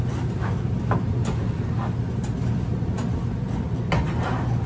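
Spatula clicking and scraping against a skillet as a simmering ground-meat mixture is stirred: irregular light clicks over a steady low hum.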